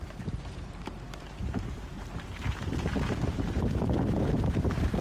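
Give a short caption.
Broken pack ice crunching and crackling against a ship's hull as the ship pushes through it.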